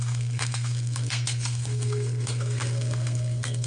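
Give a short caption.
Plastic bubble wrap crinkling in sharp, irregular crackles as hands handle and unwrap a wrapped item, over a steady low hum.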